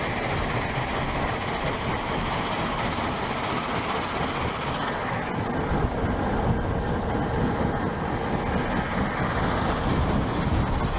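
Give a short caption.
Conveyor belt carrying 19 mm crushed stone: a steady, loud mechanical rumble and rattle of belt, rollers and stone.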